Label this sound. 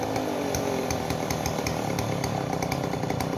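chainsaw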